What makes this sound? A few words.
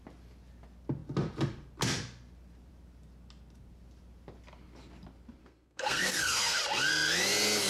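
string trimmer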